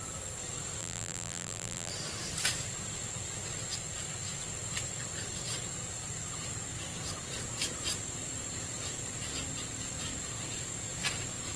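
A steady high-pitched insect drone, cricket-like, in a tropical forest, over a low rumble. A few short sharp clicks or knocks are scattered through it, the loudest nearly two and a half seconds in.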